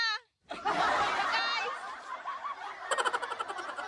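A goat bleats at the very start, cut off short; then a group of people chatter and laugh, with a quick stuttering laugh about three seconds in.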